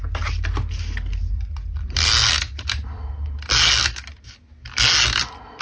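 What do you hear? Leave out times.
Paper card stock being handled and slid about on a craft table, heard as several short, sharp rustles and scrapes.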